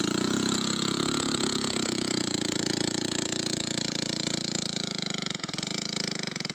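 Motorcycle engine running steadily, then dropping off about five and a half seconds in; after a brief dip near the end it comes back as a fast, even putter.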